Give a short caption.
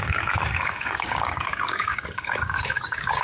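Lemon water pouring in a thin stream from a stainless steel pot into plastic cups, faintly splashing and trickling as the cups fill.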